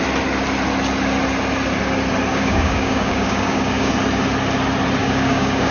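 Electric fan running steadily: a constant motor hum holding one pitch, with an even hiss of moving air over it.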